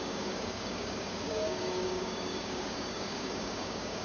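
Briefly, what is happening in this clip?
CNC milling machine's high-speed spindle cutting industrial modelling clay.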